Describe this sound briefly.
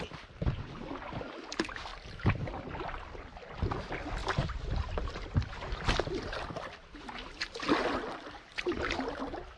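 Paddle strokes in the water from an inflatable pack raft crossing a river: irregular splashes and drips with scattered sharp knocks.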